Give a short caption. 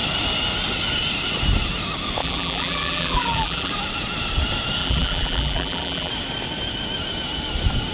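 RC crawler truck's motor and gears whining steadily under load as it tows a child on a sled.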